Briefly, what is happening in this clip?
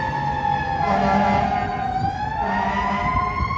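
Fire truck siren on a ladder truck wailing, its pitch sliding slowly down, back up, and down again.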